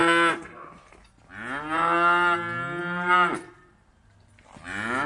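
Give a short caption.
Calves mooing: three loud, drawn-out calls.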